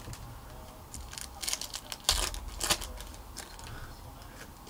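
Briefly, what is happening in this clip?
Foil packs of 2022-23 Upper Deck Allure hockey cards being torn open and crinkled by hand, faint, in short scattered bursts of tearing and rustling.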